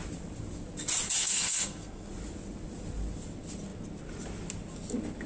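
Mostly quiet room tone, with one brief hissing rustle about a second in, lasting under a second, and a few faint clicks later.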